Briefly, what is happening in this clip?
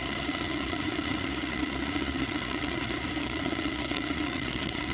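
BMW R1200GS Adventure's boxer-twin engine running at a steady speed while the motorcycle is ridden along a wet gravel road.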